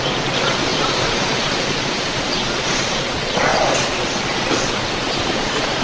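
Steady, loud rushing of wind with leaves rustling.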